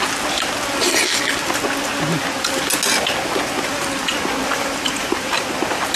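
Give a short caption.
Someone eating with chopsticks: sharp clicks of chopsticks against a plastic bowl and a wire grill.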